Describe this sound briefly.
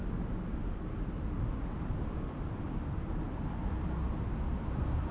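City street ambience.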